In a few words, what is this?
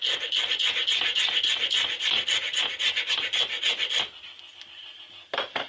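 file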